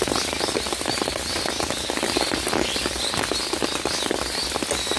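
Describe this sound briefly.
Steady rain pattering, a dense stream of small drop clicks, with birds chirping high over it now and then.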